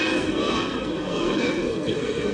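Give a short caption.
Football stadium ambience during live play: scattered shouts and calls from players and spectators over a steady background.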